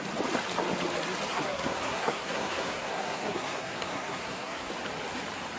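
Shallow rocky hill stream flowing, a steady rush of water, with occasional splashes from people wading through it.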